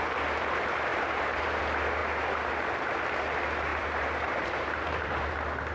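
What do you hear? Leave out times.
A small audience applauding, steady.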